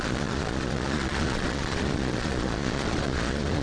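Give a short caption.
Wind buffeting the microphone: a loud, steady, low rumble that does not let up.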